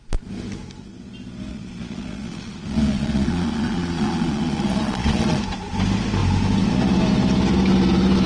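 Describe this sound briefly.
Suzuki off-road jeep's engine pulling under load on a dusty dirt track.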